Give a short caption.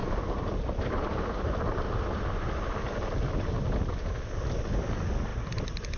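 Wind rushing over the microphone of a camera on a mountain bike riding down a rocky trail, with a steady rumble and frequent small knocks and rattles from the bike going over the stones.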